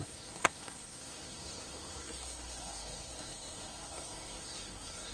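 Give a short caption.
Steady, high-pitched chorus of forest insects.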